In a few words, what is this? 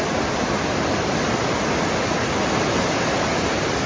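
ocean surf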